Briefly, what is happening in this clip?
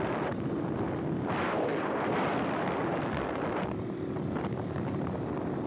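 Heavy wind noise on the microphone over a motorcycle engine running at riding speed on a dirt road.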